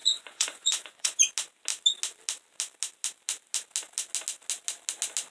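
Van de Graaff generator sparks snapping between the charged paint can lid and a handheld metal discharge sphere, a rapid train of sharp cracks at about five a second.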